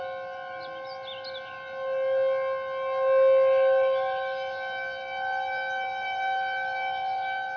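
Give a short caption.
Federal Signal outdoor warning siren sounding a steady alert tone, several pitches at once with no rise or fall in pitch.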